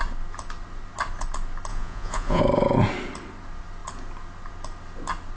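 Scattered, faint computer mouse clicks, a dozen or so at uneven intervals, with a brief hummed vocal sound about halfway through.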